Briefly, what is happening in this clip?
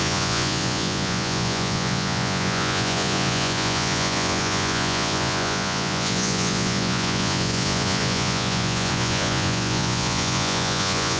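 Steady engine and road noise of riding through city traffic.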